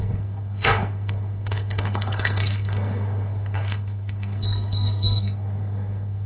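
An eggshell cracked sharply against the rim of a bowl about half a second in, then small clicks and rustles as the shell is pulled apart and the egg separated. A short high beep with brief breaks comes about four and a half seconds in, over a steady low hum.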